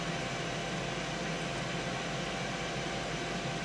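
Steady fan noise, an even rushing hiss with a faint constant hum under it.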